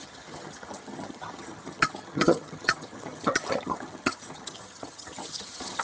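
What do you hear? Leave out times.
Food frying in hot oil in a cooking pot.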